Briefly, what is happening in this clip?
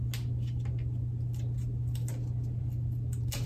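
Light, irregular ticks and crackles of blue painter's tape being pressed along a wooden door frame, over a steady low hum.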